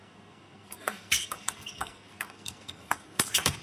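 Table tennis ball bouncing on the table and struck by rubber-faced bats in a rally, heard as a quick, irregular series of sharp clicks beginning about a second in.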